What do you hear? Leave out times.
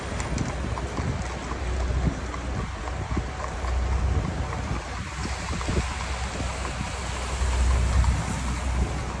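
Outdoor city street ambience.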